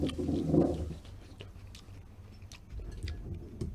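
People eating at a table close to the microphones: chewing and mouth sounds, with light clicks of chopsticks and tableware scattered through. A short low vocal sound in the first second is the loudest moment.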